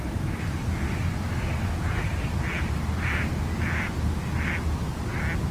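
Mute swan giving a series of about ten short calls, one roughly every half second to two-thirds of a second, growing louder toward the middle and stopping shortly before the end.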